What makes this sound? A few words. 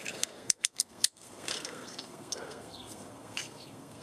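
hand tools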